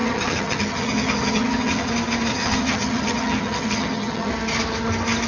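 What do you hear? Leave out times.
Tractor driving a forage harvester for silage cutting, running steadily.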